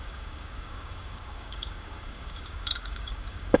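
A pause with a steady low hum and a few faint, short clicks.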